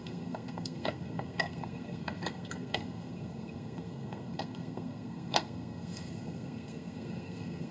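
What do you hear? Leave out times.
Plastic lift-out basket of a pickle jar raised out of isopropyl alcohol and set back in: scattered light plastic clicks and faint liquid dripping over a steady low hum.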